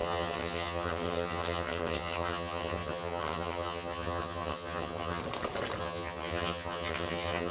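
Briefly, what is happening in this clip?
A large stainless steel pot of vegetable stew boiling on the stove: a steady bubbling with many small pops.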